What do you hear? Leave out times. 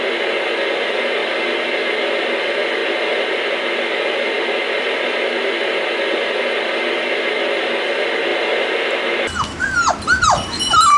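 A steady, even background noise with no change for most of the stretch.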